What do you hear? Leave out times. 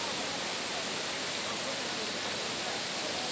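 Loud, steady rush of muddy floodwater tumbling through the overflow channel of a lake that is full and spilling over its weir.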